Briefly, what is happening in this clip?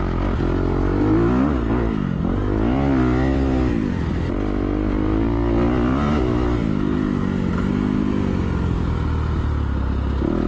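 A vehicle engine running under changing throttle, its pitch rising and falling over and over as it speeds up and eases off, over a steady low rumble.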